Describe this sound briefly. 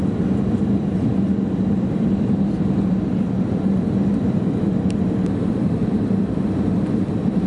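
Steady cabin noise inside an Airbus A320-200 airliner descending on approach: constant engine and airflow noise with a steady low hum.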